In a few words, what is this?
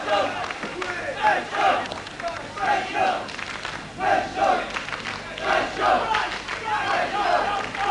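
crowd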